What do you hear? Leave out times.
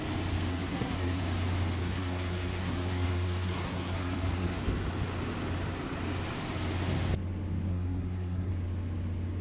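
Sightseeing cruise boat's engine droning steadily with a low hum, under a loud rushing noise of wind and churning wake water.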